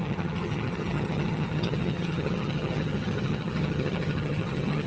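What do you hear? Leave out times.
Small stationary engine of a power rice thresher running steadily at a constant speed, driving the thresher.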